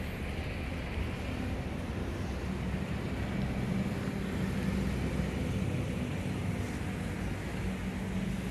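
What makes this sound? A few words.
rail inspection car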